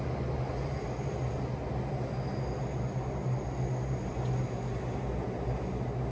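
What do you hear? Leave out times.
Running noise of a Singapore MRT Circle Line train heard from inside the carriage: a steady low rumble.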